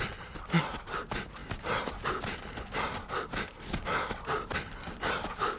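A runner's feet striking a trail in a steady running rhythm, with hard breathing.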